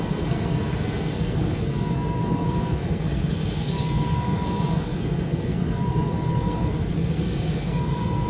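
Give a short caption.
Steady low outdoor rumble.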